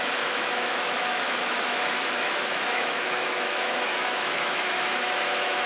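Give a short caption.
Fire engines and their pumps running steadily, a loud mechanical drone with several steady engine tones.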